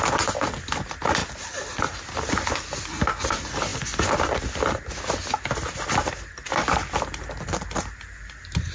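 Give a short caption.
Hands rummaging in a sequined fabric pouch, crinkling a shiny gold metallic wrapper against the sequins, with scattered sharp clicks and taps.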